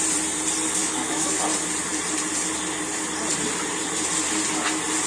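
Steady hum with one constant tone under a low even hiss, with a few faint clicks and rustles of hands handling plastic bags and food packets.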